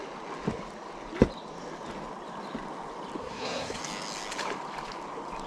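Steady river ambience of flowing water, with two sharp clicks about a half and one and a half seconds in.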